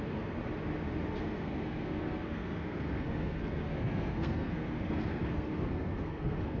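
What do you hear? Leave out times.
JR 201 series chopper-controlled electric train running on the line, heard from on board: a steady rumble of wheels on rail with clacks over rail joints.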